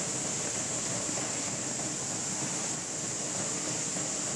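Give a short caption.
Steady din of running food-processing machinery with a constant high-pitched hiss, unchanging throughout, and faint voices under it.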